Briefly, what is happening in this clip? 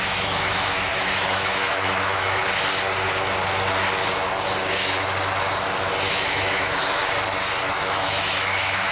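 AgustaWestland AW139 air ambulance helicopter running on the ground with its rotors turning: a steady rotor thrum over the whine of its twin turbine engines.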